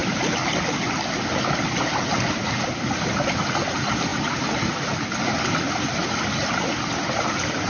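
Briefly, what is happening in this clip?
Shallow stream flowing steadily over stones, with a few faint clicks now and then.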